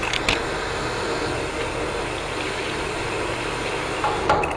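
Tap water running from a faucet into a sink while a cloth is rinsed and squeezed under the stream, with a few sharp knocks near the end.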